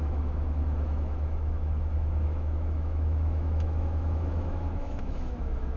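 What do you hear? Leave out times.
Cab-interior drone of a Volvo FH12 480 heavy truck's diesel engine and road noise, a loud steady low rumble with faint engine tones drifting as it cruises.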